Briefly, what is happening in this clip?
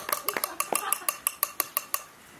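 A small group clapping in a quick, even rhythm.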